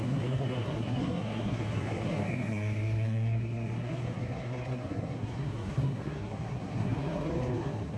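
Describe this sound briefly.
A line of classic cars and trucks driving slowly past, their engines running steadily in a low drone that swells and fades as each one goes by.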